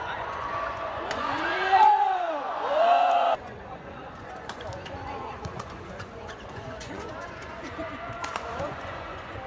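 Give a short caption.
Badminton singles rally.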